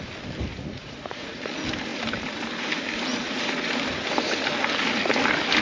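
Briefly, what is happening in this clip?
Mountain bike being ridden along a dirt trail: a steady, rough rush of tyres on the ground with many small rattles and clicks.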